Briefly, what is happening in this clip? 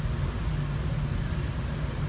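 Steady rush of airflow around the cockpit of a Sparrowhawk ultralight glider in flight.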